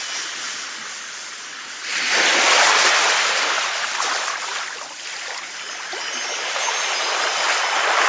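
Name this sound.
sea waves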